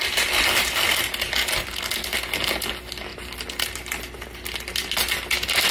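Packaging crinkling unevenly as it is handled, with many small clicks.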